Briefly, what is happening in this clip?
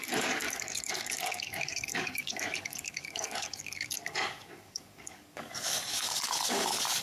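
A thin stream of freshly blended gotu kola juice trickling and dripping into foamy juice in a plastic jug, an irregular crackly splashing.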